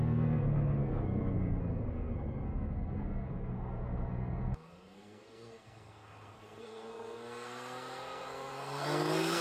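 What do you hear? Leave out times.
Yamaha XSR 900's 847 cc inline three-cylinder engine on its stock exhaust, heard from on board while riding: the engine note rises and falls as it accelerates and shifts gear.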